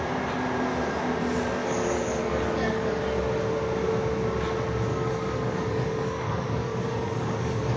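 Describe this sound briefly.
Ansaldo Breda light rail car heard from inside while running: a steady rumble of wheels on rail with a faint whine from the drive.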